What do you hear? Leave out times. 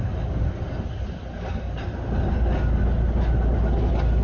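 Double-decker heritage tram running along the rails, its steady running noise heard from the upper deck with occasional clicks.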